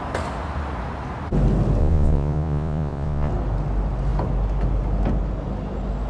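Steady low rumble and hiss of highway traffic on the QEW bridge overhead, heard from the water beneath it, with a few faint knocks. The rumble jumps louder and deeper about one and a half seconds in.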